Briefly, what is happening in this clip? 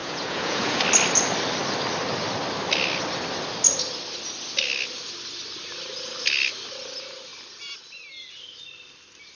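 Outdoor ambience with birds.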